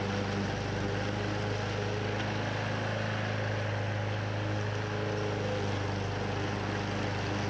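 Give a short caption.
Toro Super Recycler walk-behind lawn mower with a Honda engine running steadily under load, its blade cutting moderately wet, tall grass. A steady hum that does not change.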